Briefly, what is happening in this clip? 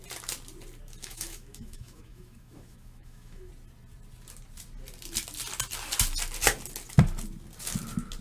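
Football trading cards being handled and flicked through by hand, in bursts of papery rustling and sliding.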